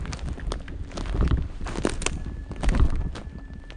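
Footsteps crunching over a forest floor of conifer needles and twigs, with irregular snaps and soft thuds. Near the end, a faint, distant human whistle holds one steady note for about a second and a half.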